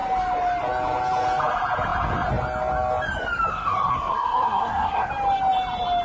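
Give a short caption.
Emergency vehicle siren.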